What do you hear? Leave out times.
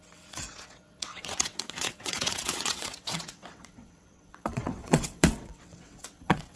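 Dry spaghetti and its plastic storage canister being handled.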